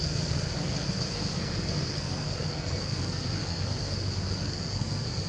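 Steady forest background: a constant low rumble under a continuous high-pitched insect drone.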